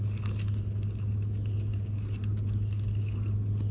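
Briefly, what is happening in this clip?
Small boat's motor running with a steady low hum, with light scattered ticks and taps over it.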